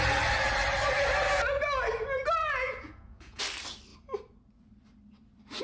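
A person screaming loudly for about two seconds at a steady pitch, followed by a second of wavering, wailing cries and a short noisy burst near the middle.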